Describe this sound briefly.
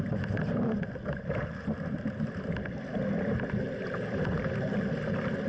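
Steady wind noise on a deck-mounted camera's microphone, mixed with water rushing and splashing along the hull of an RS Aero sailing dinghy sailing in a 15 to 17 knot breeze.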